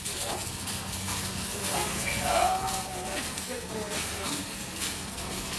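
Indistinct voices over a steady hum, with a short sliding whine about two and a half seconds in.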